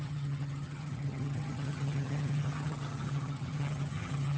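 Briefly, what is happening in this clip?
Ford 4.6 V8 with a Victor Jr intake idling steadily with a busy sound like a sewing machine. It sits at a high idle that a new idle air control valve has not cured.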